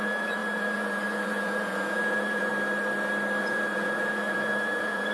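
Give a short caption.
Steady drone of a John Deere tractor heard from inside its cab: a low engine hum with a constant high whine over it, unchanging throughout.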